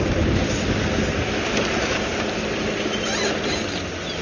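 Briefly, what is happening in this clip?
Open safari vehicle rolling slowly along a dirt track, its engine running low under a rumble of tyres on the track.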